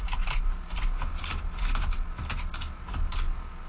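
Computer keyboard typing: an irregular run of quick keystroke clicks.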